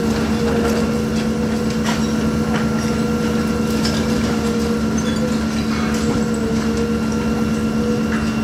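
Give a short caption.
Heavy diesel machinery running steadily, with a vehicle's reversing alarm.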